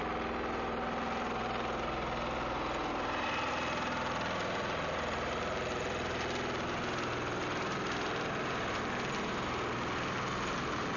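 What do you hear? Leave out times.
V-22 Osprey tiltrotor in helicopter mode, its proprotors and turboshaft engines making a loud, continuous drone as it draws closer.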